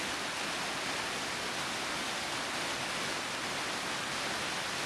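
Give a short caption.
Shallow rocky creek rushing over stones: a steady, even hiss of running water with no breaks.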